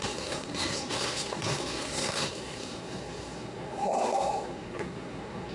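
Plastic wrapping crinkling and rustling in irregular bursts as it is pulled off a stainless-steel toaster, with one sharp click about one and a half seconds in.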